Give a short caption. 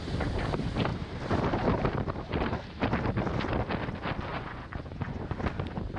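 Strong gale wind across a sailboat's cockpit: a steady rushing, with the wind buffeting the microphone.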